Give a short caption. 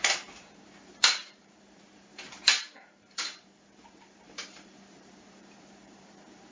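Lid of a stainless steel pot still being handled and taken off with oven mitts: a handful of sharp metallic clanks and knocks.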